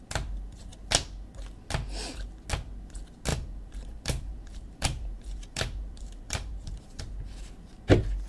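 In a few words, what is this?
card holders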